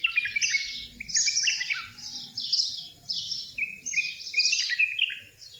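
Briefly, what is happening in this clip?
Small songbirds chirping, faint: quick runs of short high notes, many falling in pitch, with brief pauses between runs.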